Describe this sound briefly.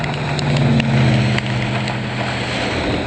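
Rain and wind rushing over a GoPro in its waterproof housing on a moving vehicle, a dense steady noise with road noise underneath.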